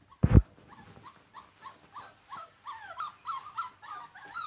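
Dogs in a wire crate whining in short high-pitched yips, about two a second, growing louder over the last few seconds. A single thump about half a second in.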